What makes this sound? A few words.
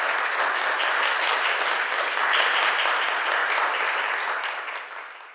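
crowd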